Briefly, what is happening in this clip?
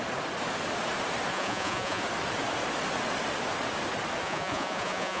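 River rapids rushing and churning over rocks: a steady, even rush of whitewater.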